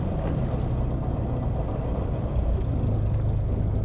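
Fishing boat's engine idling, a steady low hum.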